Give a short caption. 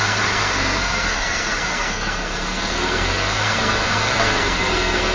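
Jeep driving on a dirt road: a steady low engine and road rumble.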